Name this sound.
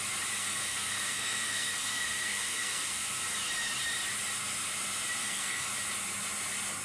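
bandsaw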